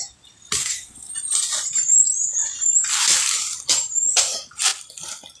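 Dry bamboo leaves crunching and rustling in short irregular bursts, as of footsteps and handling on a thick leaf litter. Thin, very high chirps waver in the background, twice.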